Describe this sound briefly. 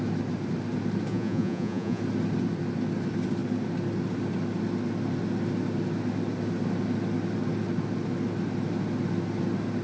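Fire engine's diesel engine and road noise heard from inside the cab while driving, a loud steady drone.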